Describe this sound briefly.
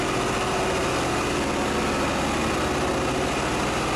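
Cat 794 AC electric-drive mining haul truck's C175-16 diesel engine running steadily at a low, even speed, with a dense engine hum and no change in pitch.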